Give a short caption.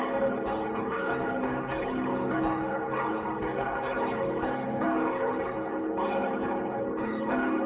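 Church bells swinging and ringing together in a Westminster-chord peal, the largest a 1906 Causard bronze bell in C♯3 of about 1.9 tonnes, heard close-up inside the belfry.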